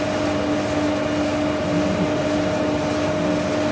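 Carpigiani soft-serve ice cream machine running with a steady, even hum while soft-serve is dispensed into a cone.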